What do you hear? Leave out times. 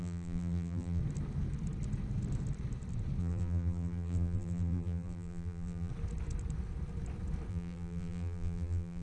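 Wind buffeting the microphone of a bicycle-mounted camera while riding, a steady low rumble.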